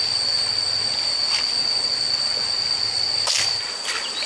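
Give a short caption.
A steady, high-pitched insect drone.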